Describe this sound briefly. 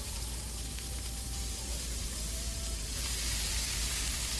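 Pork belly sizzling steadily as it grills.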